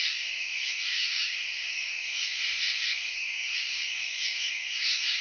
Tanglewood Ln, Cincinnati, OH, USA - Urban Katydids
Midnight orthopteran chorus and neighborhood sounds